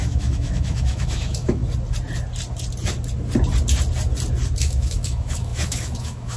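Seasoning shaker shaken over cabbage slices on aluminium foil: a faint, quick, irregular patter of granules and shaker rattle, over a low steady hum.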